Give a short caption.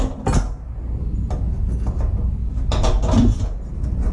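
Metal clinking and knocking as a sheet-metal pinwheel's bicycle hub is bolted onto a rusty steel pole: a few short clatters.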